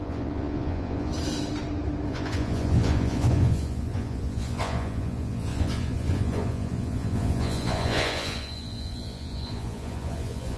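Commercial combi oven running a convection smoke-cooking cycle: steady fan noise with a low hum. There are a few knocks about two and a half seconds in and a brief thin whistle about seven and a half seconds in.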